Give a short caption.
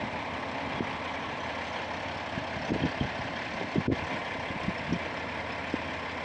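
Heavy diesel engines of a log truck and a skidder running steadily at low level, with scattered low thumps.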